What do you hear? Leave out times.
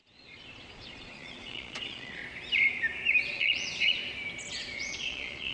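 Many small birds chirping in dense, quick runs of short calls over a faint steady hum.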